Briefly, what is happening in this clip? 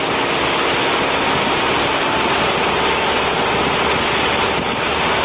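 Tour boat's engine running steadily with a low hum, under a steady rushing noise, with faint voices.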